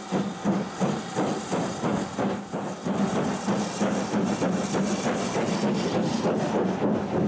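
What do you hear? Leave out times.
Steam locomotive working, its exhaust beating rapidly and evenly.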